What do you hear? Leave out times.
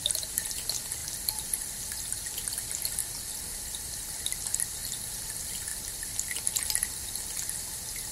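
Rainstick standing on end, its filling trickling down inside as a faint, steady patter of tiny clicks like light rain.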